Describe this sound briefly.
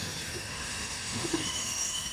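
Freight cars of a CN train rolling past, their steel wheels squealing on the rails in several high-pitched tones over a steady rumble and clatter of wheels on track.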